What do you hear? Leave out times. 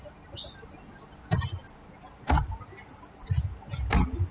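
Irregular, separate sharp clicks from a computer keyboard and mouse as code is edited, about ten louder ones with faint ticks between.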